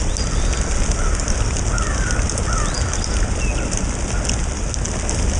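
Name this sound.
outdoor ambience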